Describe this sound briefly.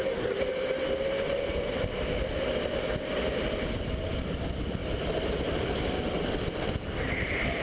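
Electric go-kart motor whining, its pitch climbing slowly as the kart speeds up and dropping back before climbing again, several times over, above a steady rushing noise.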